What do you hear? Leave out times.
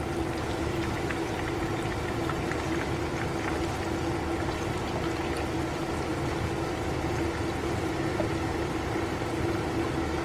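Seafood tofu squares shallow-frying in oil in a nonstick pan: a steady sizzle with fine crackles, over a steady low hum.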